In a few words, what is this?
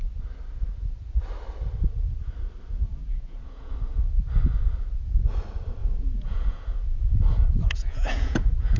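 breathing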